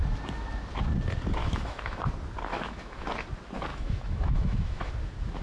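Footsteps on a dirt-and-gravel track, about two steps a second, from someone walking with the camera, over a low rumble on the microphone.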